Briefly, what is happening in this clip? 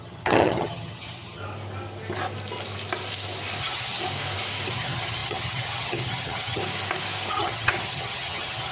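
Chopped garlic and green chillies frying in hot oil in a metal kadhai, sizzling steadily.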